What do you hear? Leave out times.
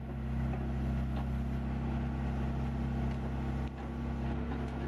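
John Deere 310G backhoe loader's diesel engine running steadily under load while the backhoe boom and bucket are worked, with a few knocks along the way.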